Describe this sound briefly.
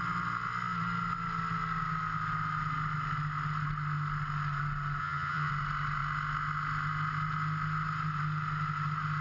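Steady engine drone and rushing road and wind noise from a moving vehicle at cruising speed, as picked up by an action camera riding on it.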